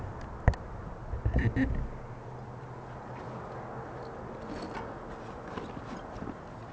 so hot. chinqi listens from yukikos roof. some workers return to homebase and JUST as the FIRE MONKEY hour draws to a close and the FIRE BIRD hour begins eka emerges from the office and we are done here!
28 June, 16:52